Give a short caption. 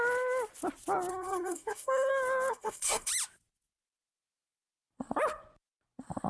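Dog sounds for a sock-puppet dog: a run of short, high, held yelps.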